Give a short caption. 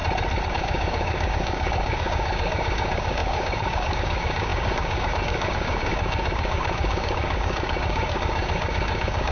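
Single-cylinder diesel engine chugging as it starts up.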